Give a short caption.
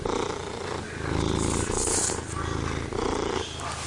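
Domestic cat purring close to the microphone, a steady low rumble rising in several louder swells.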